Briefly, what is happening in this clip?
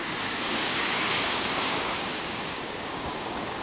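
Ocean surf washing up over a sandy beach.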